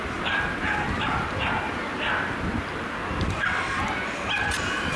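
A series of short, high calls from a distant animal, about two a second, with a few more later on, over steady open-air seaside background noise. Near the end a thin whistle-like tone rises and then drops.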